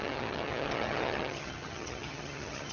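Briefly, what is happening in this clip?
Swollen floodwater rushing through a channel: a steady, even rush of water noise.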